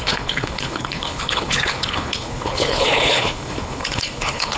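Plastic-gloved hands handling a braised beef bone and prying at the marrow with a straw: a run of small, sharp, wet clicks and crackles, with a short rustle about three seconds in.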